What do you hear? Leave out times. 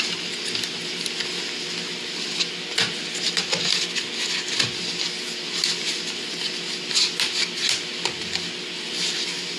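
Irregular plastic clicks, taps and rustles as an auto-darkening filter cartridge is handled and fitted into a welding helmet shell, over a faint steady hum.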